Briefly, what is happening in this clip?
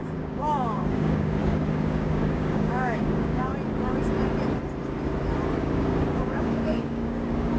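1971 Pontiac Firebird engine running steadily at speed on track.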